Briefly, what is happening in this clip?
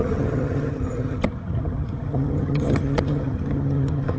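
Heavy wind rush and rumble on a bike-mounted camera's microphone while cycling along a road, with a motor hum that glides slowly up and down in pitch.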